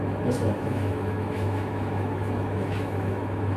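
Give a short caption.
Steady low machine hum, with a few light metallic clinks of tools and parts at the fire-main valve's flange joint.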